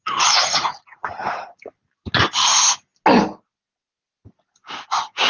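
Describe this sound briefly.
Close-miked mouth sounds of eating a spoonful of soft khichdi: several loud noisy slurps and sharp intakes of breath.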